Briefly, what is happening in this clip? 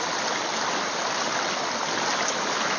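Shallow stream flowing over rocks, a steady rush of water.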